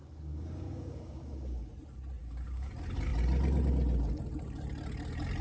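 Rebuilt Crusader 6.0L LQ4 V8 marine engines running on a test stand, the exhaust discharging through wet exhaust hoses. The sound swells, louder and deeper, for about a second around three seconds in, then settles back to a steady run.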